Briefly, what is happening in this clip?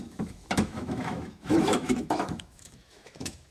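Metal power window regulator assembly, with its motor attached, knocking and scraping against the steel inner door shell as it is worked out through the door opening.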